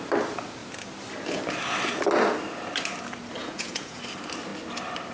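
Small plastic Play-Doh molds and tools handled on a tabletop: scattered light clicks and knocks, with one louder knock about halfway through.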